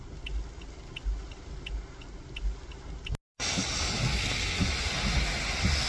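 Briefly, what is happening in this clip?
Car driving with a low, uneven rumble that swells and dips, and a light regular ticking throughout.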